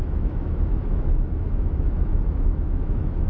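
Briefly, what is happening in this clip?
A car driving in the rain: a steady low rumble of road and engine noise, with an even hiss of tyres and rain over it.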